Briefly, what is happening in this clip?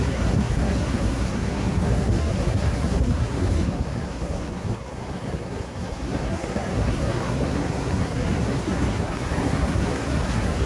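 Steady rushing water noise, heaviest at the low end, typical of a fast mountain river, with wind buffeting the microphone.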